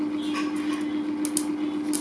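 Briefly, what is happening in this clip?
Domestic chicks in a plastic basin: many light ticks of beaks pecking at the plastic floor and a few short peeps, over a steady low hum.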